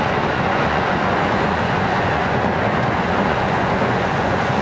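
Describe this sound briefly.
JR 205 series 'Iroha' electric train running at speed, heard from inside the car: an even running noise of wheels on rail and the train's motion, with no changes.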